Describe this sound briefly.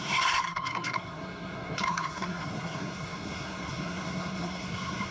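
Metal lathe running steadily with a constant hum while a carbide insert tool cuts a groove into a spinning brass bar.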